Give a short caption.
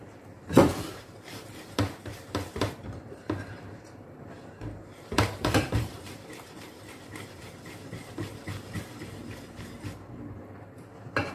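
A wire whisk clinking and scraping against a glass mixing bowl while cake batter is stirred.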